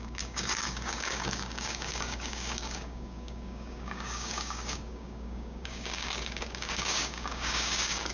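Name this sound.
parchment paper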